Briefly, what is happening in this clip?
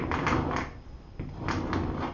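The back end of a plastic caulk tube scraping across a textured drywall ceiling in repeated strokes, smoothing fresh caulk along the edge.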